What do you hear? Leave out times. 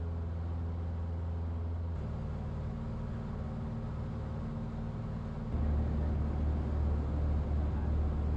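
Cessna 150's Continental O-200 four-cylinder engine and propeller running steadily at high power, heard from inside the cockpit during a touch-and-go climb-out.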